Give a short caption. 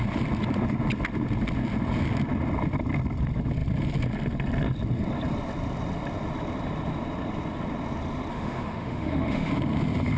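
Wakeboard planing over lake water, heard from a GoPro housing mounted on the board: a steady, mostly low rush of water and spray.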